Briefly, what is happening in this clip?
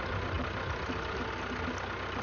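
An engine running steadily at idle with a low, even knocking beat.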